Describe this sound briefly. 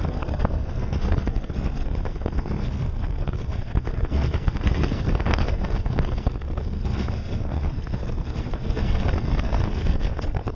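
Steel family roller coaster running along its tubular track, heard from the front car.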